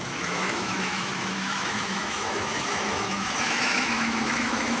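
OO gauge model diesel locomotive running along the track: a steady whirr of its small electric motor with a low hum, wheels rolling on the rails, the hum rising slightly in pitch about four seconds in.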